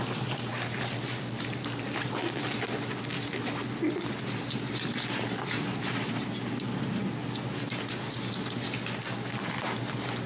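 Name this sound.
puppy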